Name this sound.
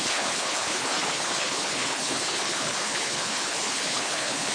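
water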